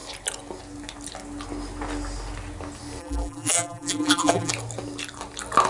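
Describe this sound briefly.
Close-miked mouth sounds of a person chewing and biting chicken curry and rice, with scattered wet clicks and smacks.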